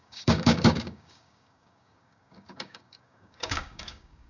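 Knocking on a house's front door, a quick cluster of knocks about half a second in; a few faint clicks follow, and near the end the door is opened.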